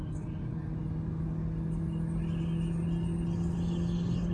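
Mk7 Volkswagen GTI's 2.0-litre turbocharged four-cylinder heard from inside the cabin, accelerating under load with an engine note that climbs slowly and steadily, over road and wind rumble.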